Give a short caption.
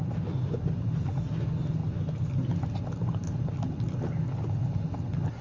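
Boxer dog gnawing on a chew stick: irregular wet crunching and clicking of teeth on the chew.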